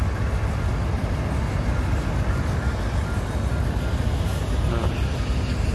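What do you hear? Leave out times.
Small wooden river boat's engine running, a steady low rumble.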